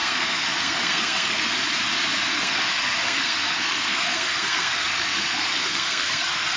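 Steady rushing of water pouring over a river dam spillway, an even, unbroken noise.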